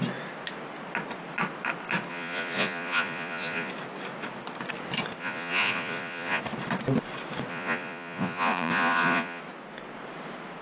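Sharp clicks, taps and metal clatter from a Maxtor hard drive and its metal mounting bracket as screws are undone, with a longer scraping rattle about eight and a half seconds in as the drive slides out of the bracket.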